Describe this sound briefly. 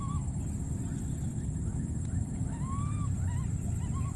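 Runs of short, rising-and-falling chirping calls from a small animal over a steady low rumble.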